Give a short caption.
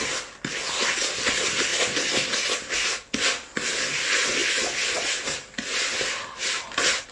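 A wooden spoon stirring and scraping damp crumbs of crushed chocolate digestive biscuit and melted butter around a plastic bowl. The scraping is steady, with a few brief pauses.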